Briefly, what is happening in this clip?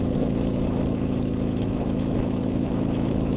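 Kawasaki Vulcan 800's V-twin engine running as the motorcycle rides at street speed, picked up by a bike-mounted camera.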